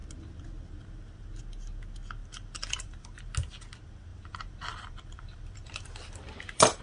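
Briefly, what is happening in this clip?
Small clicks and taps from handling a smartphone and its parts during a screen repair.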